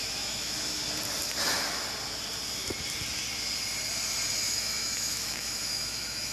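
Stick (shielded metal arc) welding arc burning on thin rectangular steel tubing, a steady hiss with a brief louder surge about one and a half seconds in. The welder is melting a stripped electrode rod laid into a burn-through hole to close it.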